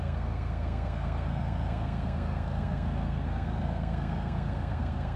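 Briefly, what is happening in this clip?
Lancair Legacy's Continental IO-550 six-cylinder engine and propeller running on the ground at a steady low rpm.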